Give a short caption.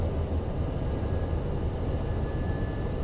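Steady low rumble of airflow and engines heard inside an Airbus A320 cockpit on approach, with the landing gear just lowered.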